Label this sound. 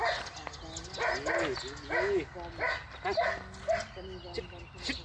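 dog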